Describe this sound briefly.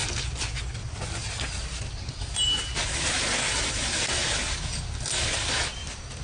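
A small knife cutting squash vine tips and leaves rustling as the stems are handled.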